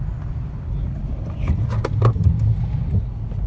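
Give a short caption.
Car driving slowly, a steady low rumble heard inside the cabin.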